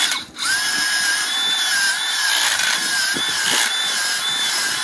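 Power drill spinning an auger bit into garden soil to bore a post hole, its motor giving a steady whine that wavers slightly in pitch as the bit bites. The drill stops briefly about half a second in, then starts again.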